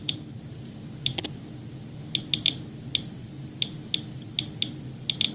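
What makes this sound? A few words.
Geiger counter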